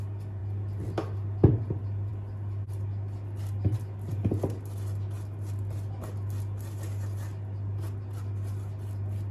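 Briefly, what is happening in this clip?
A few light taps and clinks of a metal spoon and kitchenware over a steady low hum.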